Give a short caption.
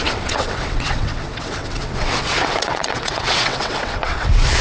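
Handling of a Klarus CL2 camp light: scattered plastic clicks and scrapes as it is switched and slid out into a lantern.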